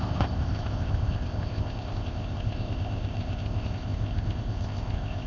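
Branson compact tractor's diesel engine running steadily at low revs while it powers the BH100 backhoe through a dig, with a sharp knock right at the start and a smaller one about half a second later.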